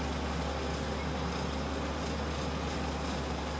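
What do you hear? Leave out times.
Farm tractor's diesel engine running steadily under load, driving a four-row cotton stalk shredder across a harvested cotton field, heard close from the open driver's seat as a constant low drone with machinery noise over it.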